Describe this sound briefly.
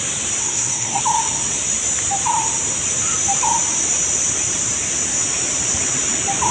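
A steady, high-pitched drone of insects, crickets or cicadas.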